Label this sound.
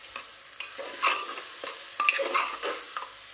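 stirring pot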